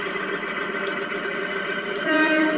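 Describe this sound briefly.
Zimo sound decoder in a Heljan O gauge Class 52 Western model locomotive playing the diesel engine sound steadily through its small onboard speakers as the model runs.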